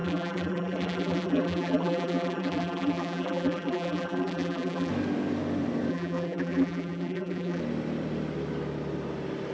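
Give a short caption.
4WD ute's engine running steadily under load as it tows a heavy boat through soft sand.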